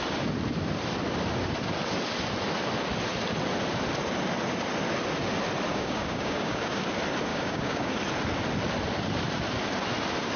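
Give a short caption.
Choppy sea waves washing and splashing, with strong wind buffeting the microphone. The sound is a steady, dense rush with no breaks.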